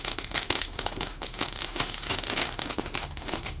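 Clear plastic bag crinkling as it is folded and wrapped over a small cardboard box, a dense run of small crackles.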